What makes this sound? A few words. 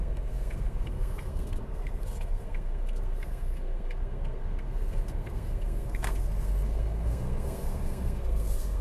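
turn signal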